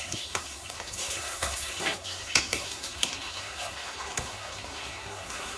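Steel ladle stirring just-boiled milk in a stainless steel kadhai: liquid sloshing, with scattered light clinks and scrapes of the ladle against the pan over a steady low hum.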